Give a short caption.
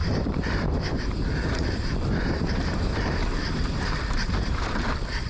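Mountain bike descending a rough dirt trail at speed: steady wind rush on the microphone, tyre noise and frequent knocks and rattles from the bike over bumps.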